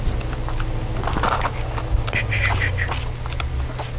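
Pages of a thick paperback book being leafed through: faint scattered rustles and soft clicks over a low steady hum.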